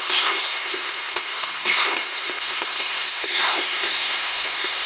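Tomato-and-spice masala sizzling in oil in a steel kadhai, fried after the spice powders go in, while a flat steel spatula stirs it, scraping and clicking against the pan several times.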